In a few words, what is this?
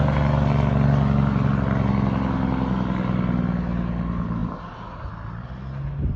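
truck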